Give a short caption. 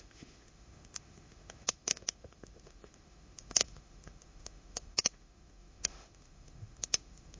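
Wood campfire crackling, with irregular sharp pops and snaps scattered through.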